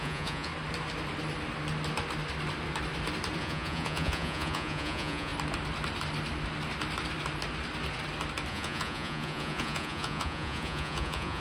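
13 mm gauge model train, an electric locomotive hauling a rake of passenger coaches up a loop-line grade: a steady low motor hum with a fast, irregular ticking of wheels over the rail joints.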